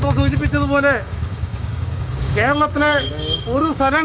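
A man speaking Malayalam in two phrases over the low, pulsing rumble of a nearby motor vehicle engine, which fades out about two and a half seconds in.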